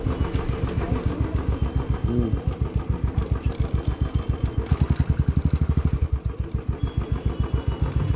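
Royal Enfield single-cylinder motorcycle engine running at low revs while the bike is ridden slowly, an even beat of about eight pulses a second.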